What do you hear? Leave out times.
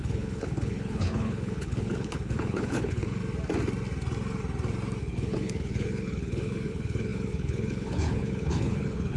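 A vehicle engine idling steadily. Over it come a few sharp clicks and clanks of metal tools being handled.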